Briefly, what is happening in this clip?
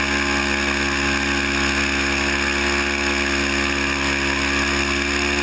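Airboat engine and propeller running at speed, a loud steady drone.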